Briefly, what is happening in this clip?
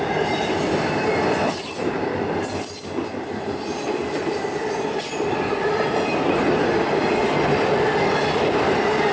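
Intermodal freight train's well cars and spine cars rolling past at speed.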